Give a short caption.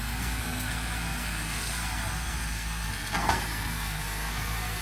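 Kobelco SK200 hydraulic excavator at work: its diesel engine runs steadily under load as the boom and bucket dig and swing.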